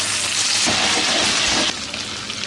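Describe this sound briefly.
Masala-coated karimeen (pearl spot) fish shallow-frying in hot oil in a pan, sizzling steadily.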